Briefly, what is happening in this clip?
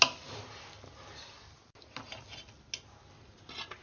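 A serving spoon stirring cooked biryani rice in a metal pot: scattered clicks and knocks of the spoon against the pot.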